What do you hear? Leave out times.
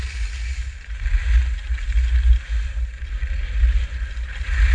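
Skis scraping and carving on packed snow.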